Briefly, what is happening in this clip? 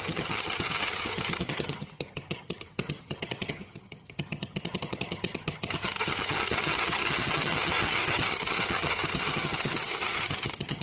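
A 300-shot fireworks cake firing: rapid volleys of shots and bursts in several runs separated by short lulls.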